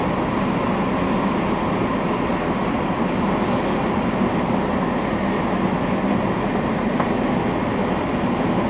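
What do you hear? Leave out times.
Steady rushing airflow from a handheld heat gun blowing hot air onto a circuit board to melt the solder on through-hole parts, mixed with the box fan of a fume extractor running.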